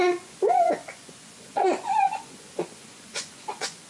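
A two-month-old baby fussing, with three short whiny cries in the first two and a half seconds, then a few faint clicks near the end.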